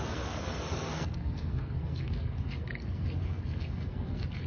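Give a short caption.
Steady rushing of floodwater as a van pushes through water covering the street.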